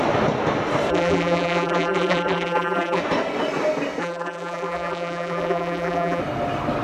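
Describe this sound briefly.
Izuhakone Railway Daiyuzan Line electric train passing, its wheels clicking over the rail joints.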